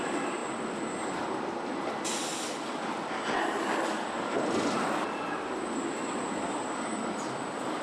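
Steady running noise of a moving vehicle, with a short hiss about two seconds in.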